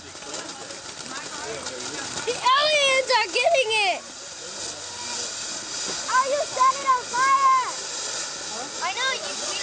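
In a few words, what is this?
firework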